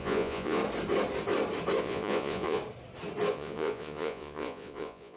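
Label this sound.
hand saw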